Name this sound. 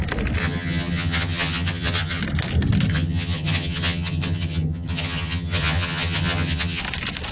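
rain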